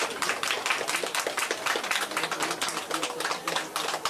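Audience applauding: many quick, irregular hand claps.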